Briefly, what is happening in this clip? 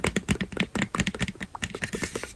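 Fingernails tapping fast on an empty cardboard box: a dense, continuous run of light, hollow-sounding taps.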